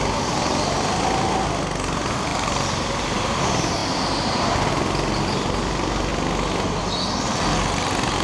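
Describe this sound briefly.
Go-kart engine heard onboard at racing speed, its pitch rising and falling with the throttle through the corners.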